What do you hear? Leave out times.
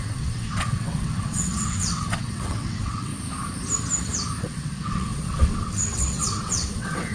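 Birds calling.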